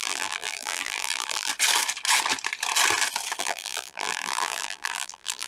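Thin tissue paper being crinkled and torn by hands unwrapping a parcel: an irregular run of rustles and rips with no steady rhythm.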